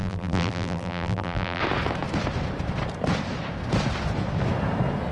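Aerial fireworks shells bursting in a string of booms and bangs, with a stretch of crackling hiss about two seconds in.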